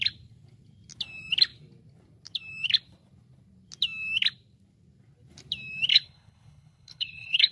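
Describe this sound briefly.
Caged ashy tailorbird (prenjak kepala merah) calling tirelessly.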